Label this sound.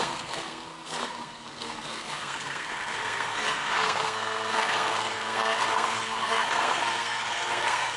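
combat robot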